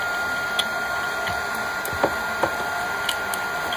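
Light, irregular clicks and taps of small plastic and metal RC differential parts being handled and pressed into the differential housing by hand, about six over a few seconds.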